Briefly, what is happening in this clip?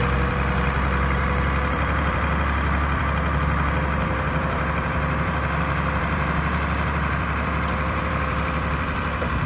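Tractor diesel engines running steadily under load.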